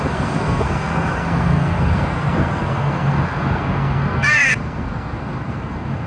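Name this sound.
crow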